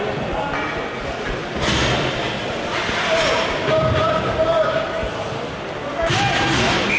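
Ice rink ambience during a stoppage in hockey play: voices echo in the arena, with two sharp knocks about two seconds in and again past six seconds, the kind made by sticks or the puck hitting the boards or ice.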